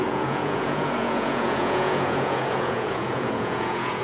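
A pack of dirt-track modified race cars running at speed around the oval. Their engines make a loud, steady, overlapping drone.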